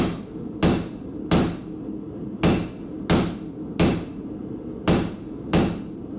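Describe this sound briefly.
Hammer blows on a hot stainless steel bar laid over a hardy tool on the anvil, forging bone-shaped segments into a spoon handle.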